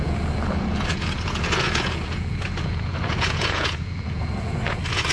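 A vehicle engine idling steadily, with three short bursts of crunching, gritty noise over it.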